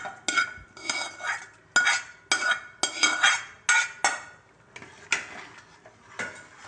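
Metal ladle scraping and knocking against a metal pan and a pressure cooker while vegetables are tipped into dal and stirred: a quick run of ringing clinks and clanks, about a dozen, that thins out over the last few seconds.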